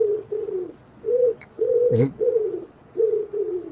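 Pigeon cooing imitated by blowing into cupped hands: seven short hooting notes in quick succession, some held level and some sliding down at the end.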